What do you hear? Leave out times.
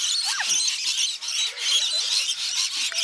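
A large flock of rainbow lorikeets screeching without pause while they feed, many shrill voices overlapping into one high, steady chatter.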